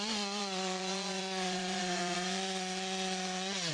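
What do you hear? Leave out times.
Husqvarna 560XP two-stroke chainsaw cutting into the trunk of a standing tree.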